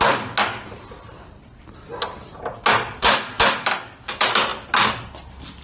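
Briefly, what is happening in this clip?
A ball-peen hammer strikes an old impact socket used as a driver, pressing a U-joint bearing cap down into the driveshaft yoke.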